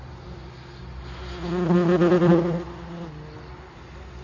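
A yellow jacket wasp's wing buzz, swelling as it flies close past, loudest about two seconds in, then fading away about a second later.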